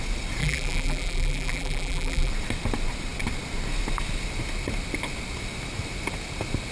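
A small tarpon flopping on a boat's carpeted deck and against the gunwale: scattered light knocks and slaps, irregular, mostly in the second half.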